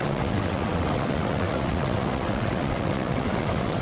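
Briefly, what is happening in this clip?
Steady rushing noise of running water.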